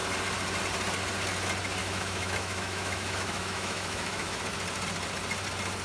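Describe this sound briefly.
Small tracked rice combine harvester running steadily while cutting rice: a constant engine drone with the clatter of its machinery.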